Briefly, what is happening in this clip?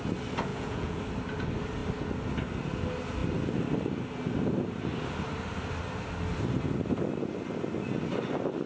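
Heavy diesel earthmoving machinery working: large excavators' engines and hydraulics running under load while loading dump trucks, a steady rumbling din with a couple of sharp knocks.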